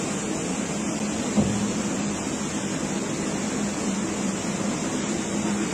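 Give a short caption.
Fast, turbulent river water rushing steadily: floodwater let out through the opened Mullaperiyar dam's spillway.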